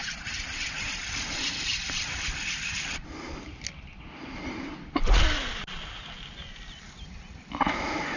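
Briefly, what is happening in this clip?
Spinning reel being cranked through a lure retrieve: a steady soft whir with fine, even ticking.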